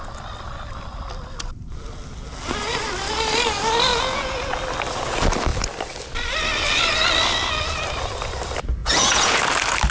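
Remote-control monster truck's electric motor whining as it tows a loaded trailer over grass, the pitch wavering and rising as it pulls. A short thump partway through and a louder rush of noise near the end.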